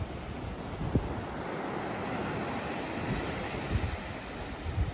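Sea surf breaking and washing up a sandy beach in a steady rush, with wind buffeting the microphone in a few short low gusts.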